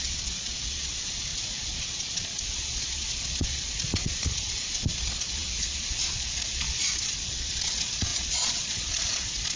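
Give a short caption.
Meat skewers sizzling in a wire grill basket over charcoal embers: a steady hiss with scattered sharp crackles and pops.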